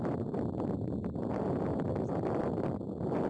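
Wind buffeting the microphone: a loud, steady rush of low noise with no other sound standing out.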